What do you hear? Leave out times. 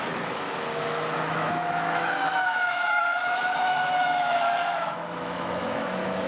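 Racing car engines passing on the circuit, their pitch wavering up and down as they go by.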